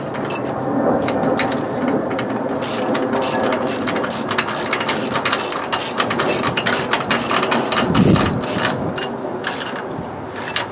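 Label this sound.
ratchet wrench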